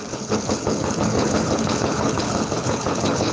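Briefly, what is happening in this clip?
Chef's knife chopping onion fine on a plastic chopping board.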